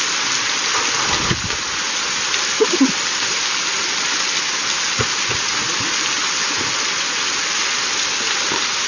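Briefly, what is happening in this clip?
Waterfall.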